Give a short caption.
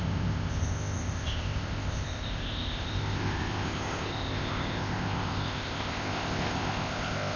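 Steady road traffic noise with a low rumble, vehicles passing continuously.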